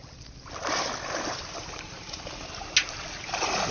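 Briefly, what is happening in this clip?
Pond water splashing and sloshing in irregular bursts as a person wades and plunges under the surface to grab fish by hand.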